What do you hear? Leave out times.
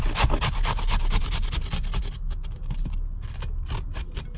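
White cabbage being shredded on a metal box grater, in runs of quick repeated strokes.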